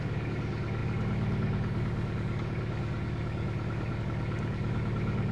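A 2000 Toyota Celica GT's 1.8-litre four-cylinder engine idling steadily. It is running a bit rough from a dead misfire on cylinder 2 and a weak spark on cylinder 3, which the technician puts down to a bad ignition coil.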